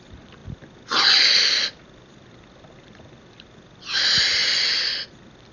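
Reddi Wip aerosol whipped-cream can spraying as the macaque presses the nozzle with her mouth: two steady hisses, the second a little longer.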